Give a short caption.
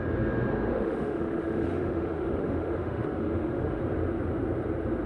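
Blower fans of inflatable yard decorations running steadily: an even drone with a thin, steady whine above it.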